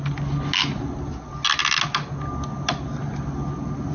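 Sharp clicks and rattles of hard plastic and carbon fiber as a carbon fiber front splitter is pressed and clipped into place on a C7 Corvette front bumper. There is one click about a second in, a quick rattling cluster of clicks around two seconds, and a light tick shortly after.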